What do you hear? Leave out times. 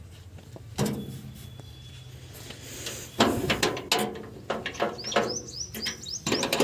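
Small birds chirping in quick runs of short, falling calls.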